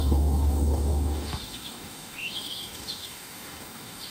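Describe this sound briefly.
Small birds chirping at intervals, short repeated calls, over a steady thin high tone.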